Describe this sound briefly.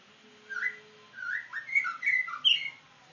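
White-rumped shama singing in two bouts of loud whistled phrases made of gliding notes.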